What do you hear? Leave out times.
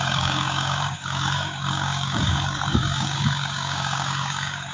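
Solis 4415 two-wheel-drive tractor's diesel engine running steadily under load while pulling a tillage implement through stubble, fading as the tractor moves off into the distance.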